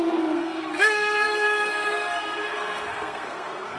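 Two long horn-like notes opening an entrance theme, the second louder and a little higher, coming in about a second in and fading away by about three seconds, over the steady noise of a large stadium crowd.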